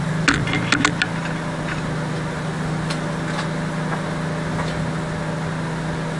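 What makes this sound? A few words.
handling knocks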